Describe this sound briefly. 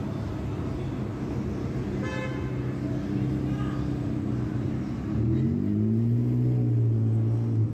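Street traffic noise: a steady rumble of vehicle engines.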